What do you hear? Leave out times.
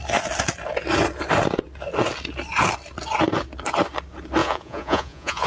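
Close-miked biting and chewing of frozen freezer frost: a dense, irregular run of crisp crunches as chunks are bitten off and crushed between the teeth.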